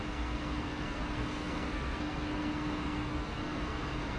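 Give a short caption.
Steady mechanical rumble and hiss with a constant low hum, typical of a large airport building's machinery and crowd-free hall ambience.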